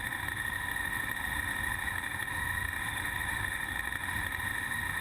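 KTM Super Duke V-twin engine idling steadily with the bike standing still, with a steady high whine over it.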